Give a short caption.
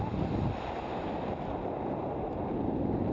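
Wind rushing and buffeting over the camera microphone on a flipping thrill ride.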